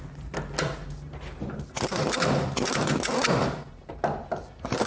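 Pneumatic air hammer driving the upper steering-head bearing race of a Pulsar 200 NS into the frame's steering head through an installer tool: a few knocks as it is set, then a rapid hammering burst of nearly two seconds from about two seconds in, and another starting near the end.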